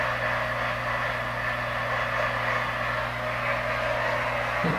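Steady static hiss with a low electrical hum under it.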